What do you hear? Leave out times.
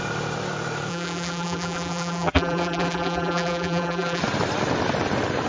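Motorcycle engine running steadily while riding along a flooded road.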